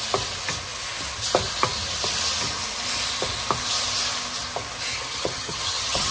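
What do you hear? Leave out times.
Beef and sauce sizzling in a hot wok while being stirred, with irregular sharp clicks of the stirring utensil against the wok. The cornstarch slurry has just gone in, so the sauce is thickening.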